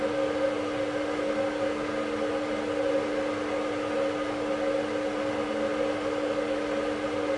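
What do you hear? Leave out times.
Fluorescent ceiling light humming steadily.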